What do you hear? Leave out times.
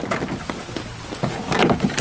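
Scattered sharp plastic clicks and knocks from a pickup's interior door trim being handled and pried at with a small screwdriver.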